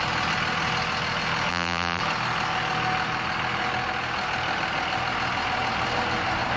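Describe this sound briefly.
Cummins 5.9-litre inline-six diesel engine of a 2001 Dodge Ram 2500 idling steadily.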